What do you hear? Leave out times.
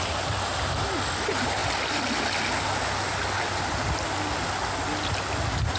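Shallow river water sloshing and splashing around the legs of people wading through it, over a steady rush of flowing water.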